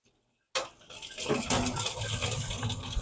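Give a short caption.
Topsoil and small stones pattering and clicking as they are screened through a homemade wire-mesh trommel and across a vibrating sheet-metal shaker table, with occasional sharper knocks of stones on metal.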